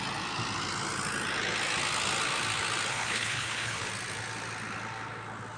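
Tractor's diesel engine running as it pulls a laser land leveller past. The noise swells about two seconds in and fades away toward the end.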